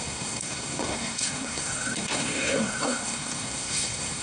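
Wood campfire crackling, with a handful of sharp pops scattered through, the loudest about two seconds in. A fowl calls once in the background in the middle.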